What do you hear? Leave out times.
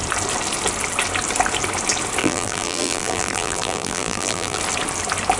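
Thick red fish-curry gravy simmering in a pan, with soft bubbling and sizzling as raw fish pieces are laid into it.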